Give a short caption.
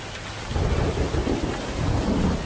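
Heavy rain falling steadily on the tent.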